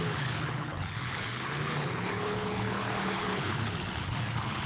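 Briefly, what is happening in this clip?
Several demolition derby cars' engines revving up and down over one another as the cars shove and ram, with a few sharp crashes of car bodies colliding.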